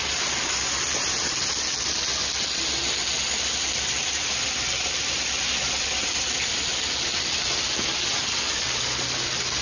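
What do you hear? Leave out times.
Water falling in drops and thin streams from an overhanging rock ledge, pattering and splashing onto rock and gravel below. It makes a steady, rain-like patter with no change.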